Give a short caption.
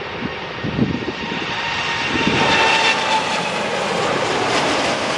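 Twin-engine jet airliner taking off.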